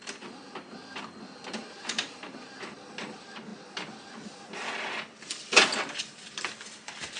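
Inkjet all-in-one printer making a photocopy: the mechanism clicks, ticks and whirs as it prints and feeds the sheet out, with a couple of louder bursts just past the middle.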